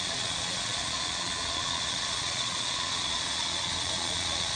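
A sawmill's log saw running steadily, a continuous machine noise with a high whine.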